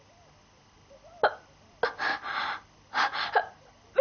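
A woman gasping for breath: a sharp click about one and a half seconds in, then two heavy, breathy gasps, the second shorter.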